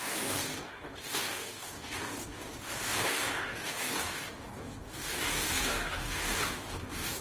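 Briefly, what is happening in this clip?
A soapy kitchen sponge squeezed and wrung by gloved hands in a tub of Ajax suds.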